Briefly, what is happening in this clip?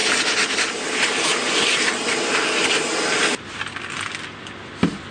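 Vacuum cleaner running with a brush nozzle, sucking dust and debris off a bass guitar body.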